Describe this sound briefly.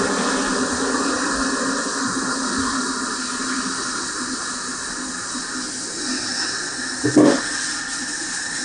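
Water running steadily from a tap, starting abruptly.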